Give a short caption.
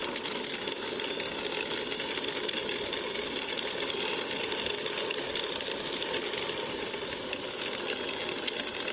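Electric drive motors and gearboxes of a 1/6 scale Armortek Tiger I RC tank whining steadily while its metal track links clatter over the sprockets, idlers and road wheels as it drives.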